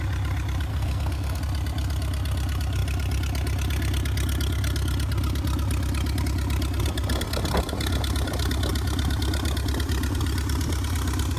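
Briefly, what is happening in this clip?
1986 MerCruiser 3.0 L (181 cu in) inline four-cylinder marine engine running on a test stand at a steady idle.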